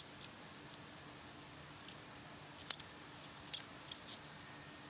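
Phone-handling noise on the phone's microphone: a handful of brief, sharp scratchy ticks and rustles at irregular moments over a faint steady hum.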